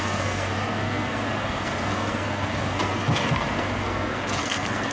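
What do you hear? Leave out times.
Heavy diesel engines running steadily, a Caterpillar 322 LN tracked excavator at work with a dump truck running beside it, with a few short knocks over the engine noise.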